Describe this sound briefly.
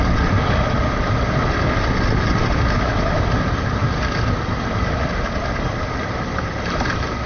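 Suzuki Gixxer motorcycle's single-cylinder engine running steadily while riding at an even speed, with wind rushing over the microphone.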